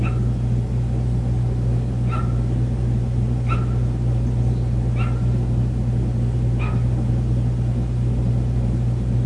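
A pet whining faintly: five short high cries, roughly one every second and a half, over a steady low hum.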